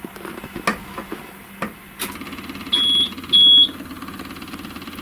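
A few clicks from the cab controls. Then, just over two seconds in, the Hitachi ZW40 wheel loader's diesel engine starts and settles into a steady idle. Soon after come two short high beeps from the machine's buzzer.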